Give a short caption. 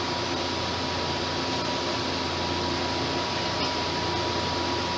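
2013 Hwacheon T2-2T-YSMC twin-spindle CNC lathe running behind its closed doors: a steady mechanical hum with a constant whine.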